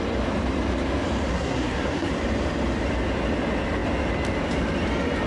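Class 37 diesel locomotive's English Electric V12 engine running with a steady low rumble as it hauls a train slowly along the track.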